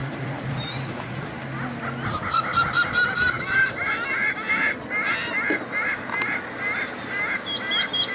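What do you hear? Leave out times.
A flock of birds calling.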